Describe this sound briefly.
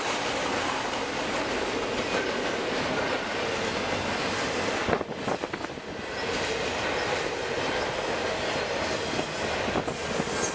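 CN double-stack intermodal train's container well cars rolling past.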